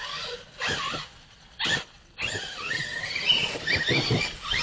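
Dogs vocalising in play: a few short noisy bursts, then a run of wavering whine-like calls in the second half.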